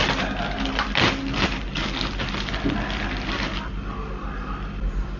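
Plastic bread bag rustling and crinkling as it is opened and slices are pulled out, with a few sharper crackles; the rustling stops a little before four seconds in.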